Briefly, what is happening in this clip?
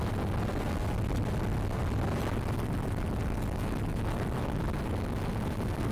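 Cheerson CX-20 quadcopter's four motors and propellers running steadily in flight, heard up close from the onboard camera as a loud, even drone with a low hum.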